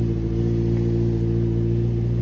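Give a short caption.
2013 Honda CBR600RR's inline-four engine idling steadily.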